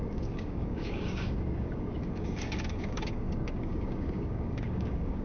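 Steady low rumble of car cabin road noise, with paper crinkling and rustling in small clicks and two brief bursts, about a second in and near the middle, as a wrapped taco is handled.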